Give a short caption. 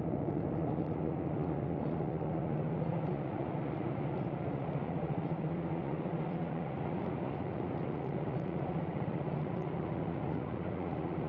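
Passenger cabin of a diesel railcar at speed, the Rapid Mie (a JR Central KiHa 75): steady running noise of wheels on rail with a low, even drone underneath.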